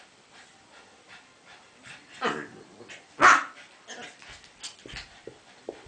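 Two Cavalier King Charles spaniels, an adult and a puppy, play-fighting: two sharp barks about two and three seconds in, the second the loudest, among quieter short scuffling sounds.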